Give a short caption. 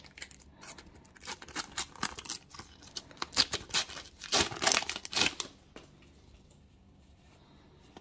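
Panini sticker packet being torn open by hand.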